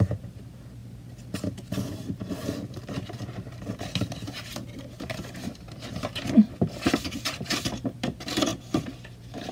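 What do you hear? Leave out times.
Sheets of card and paper being handled on a desk.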